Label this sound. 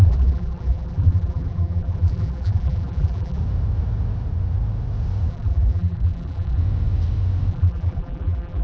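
car interior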